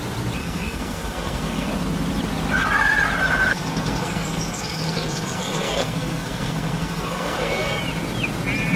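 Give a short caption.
Scattered bird chirps and short trills over a steady low hum.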